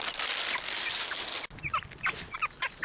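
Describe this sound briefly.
Young chickens clucking and peeping in quick, high chirps.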